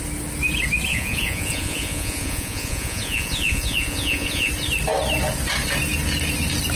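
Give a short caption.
Potato chunks sizzling as they fry in a pot, with occasional knocks and scrapes of a spatula against the pan. Clusters of short high chirps sound in the background.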